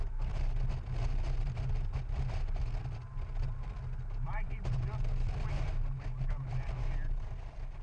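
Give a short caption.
Honda Goldwing GL1800 motorcycle with its flat-six engine, riding steadily at road speed, heard as a heavy, even low rumble with wind noise on the microphone.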